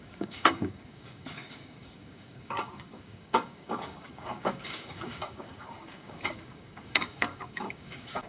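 Irregular small clicks and taps of hands and a screwdriver working thermocouple lead wires into a kiln's screw terminal block.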